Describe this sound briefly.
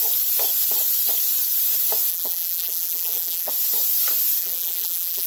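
Chopped onions sizzling in hot oil with mustard seeds and chillies.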